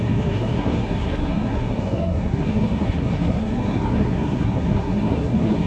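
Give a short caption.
Steady running noise of a passenger train at speed, heard from inside a coach: wheels rumbling on the rails, with a few steady humming tones over the rumble.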